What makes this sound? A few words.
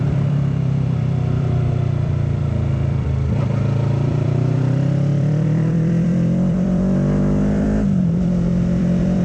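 motorcycle engine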